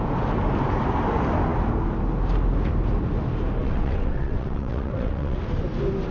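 Steady city street noise of passing car traffic.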